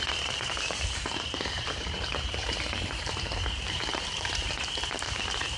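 A distant chorus of frogs calling, a steady high-pitched din, with raindrops tapping on an umbrella throughout.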